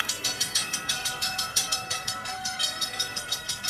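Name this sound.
freight train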